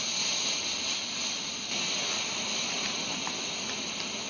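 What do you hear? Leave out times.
Bright Star BS2602 pull-string colour smoke grenades hissing steadily as they burn and pour out smoke.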